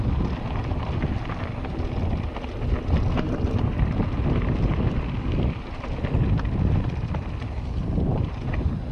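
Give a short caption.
Mountain bike rolling fast down a dirt forest trail: tyres crackling over dirt and leaves, the bike rattling and knocking over bumps, and wind buffeting the microphone.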